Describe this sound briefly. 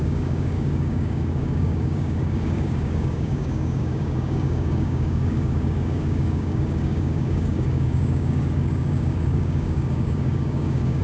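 Semi truck running steadily on the road: a constant low diesel engine drone with no change in pitch.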